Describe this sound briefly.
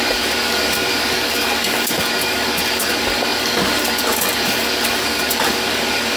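Steady indoor hum with scattered light clicks and knocks as people shift household items around a cluttered room.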